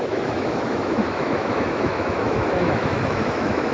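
Steady wash of sea surf.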